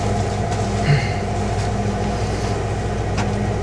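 A steady low machine hum, like an engine or motor running, sets in suddenly. About three and a half seconds in there is one sharp click, a scissors snip through the fiberglass cloth.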